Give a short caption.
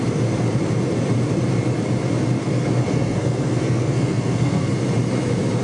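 Steady cabin noise of a Boeing 747 on approach: the low rumble of its Rolls-Royce RB211 engines and rushing airflow heard from inside the cabin, with a faint steady high whine over it.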